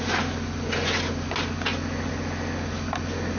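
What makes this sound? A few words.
hum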